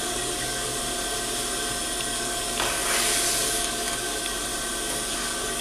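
Soft swish of thread being drawn through wool fabric during hand basting, one brief swish about two and a half seconds in and a small click near the end, over a steady faint hiss and hum.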